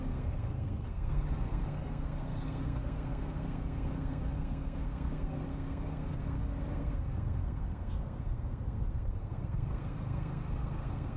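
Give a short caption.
Yamaha XSR 155's single-cylinder engine running under way, heard from the rider's seat over a steady rush of wind and road noise. Its note holds a steady pitch.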